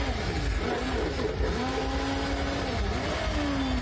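A motor vehicle engine revving, its pitch rising and falling several times over a heavy low rumble.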